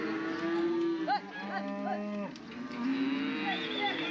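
A herd of penned cattle mooing, several long calls overlapping one another.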